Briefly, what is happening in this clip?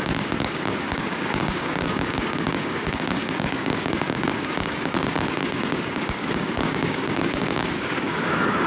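Fireworks going off in a dense, rapid barrage.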